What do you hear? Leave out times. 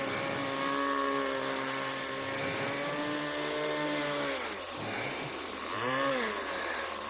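Radio-controlled airboat's motor and propeller running, its pitch rising and falling again and again as the throttle is opened and eased off.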